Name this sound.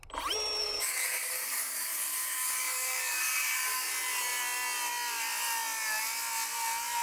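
circular saw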